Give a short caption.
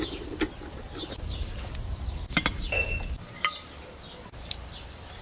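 Small birds chirping in short, falling calls, with a few sharp clicks and knocks of cookware: a wooden spoon against a metal pot and a glass pot lid set in place.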